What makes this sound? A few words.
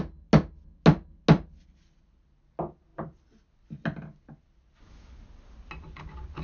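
hammer, drill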